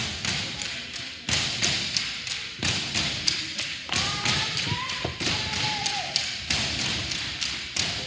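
Tinikling poles tapped on a wooden gym floor and clapped together in a steady, even beat of sharp knocks, about three a second.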